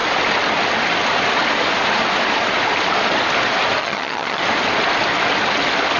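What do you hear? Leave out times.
Water of a small forest spring trickling and splashing down over rocks, a steady, even sound.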